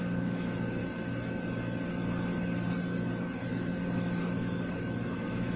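A steady low hum with a faint hiss, even throughout, with no distinct strokes or knocks standing out.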